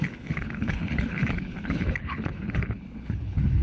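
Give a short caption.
Strasburg Rail Road #89, a 2-6-0 Mogul steam locomotive, rolling directly over a camera between the rails.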